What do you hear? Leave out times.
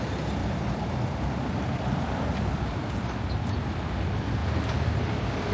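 City street traffic: cars and other motor vehicles passing in a steady low rumble.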